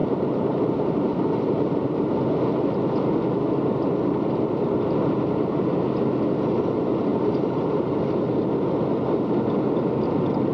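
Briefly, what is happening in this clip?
An ATV engine running steadily while riding, mixed with a constant rushing noise that does not let up.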